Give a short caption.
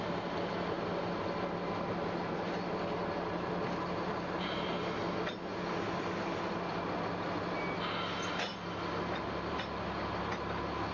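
Diesel switcher locomotive's engine running steadily as it pulls a flatcar slowly along the track, with brief high hisses now and then.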